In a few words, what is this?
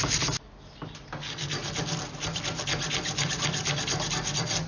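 wire brush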